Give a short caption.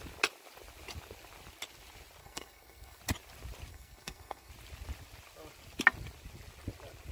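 Pick-mattock striking stony soil.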